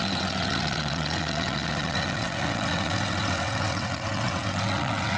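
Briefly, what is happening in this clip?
Sonalika DI-50 RX tractor's diesel engine running steadily under load while tilling the soil.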